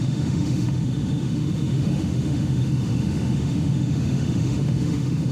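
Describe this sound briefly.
Jet airliner cabin noise heard by a window seat: the steady low rumble of the jet engines and airflow, with a faint high whine held over it, on the descent into Newark.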